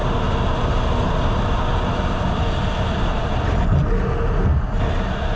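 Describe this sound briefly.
Honda CR250R two-stroke single-cylinder dirt bike running under way on the road, with wind noise on the microphone.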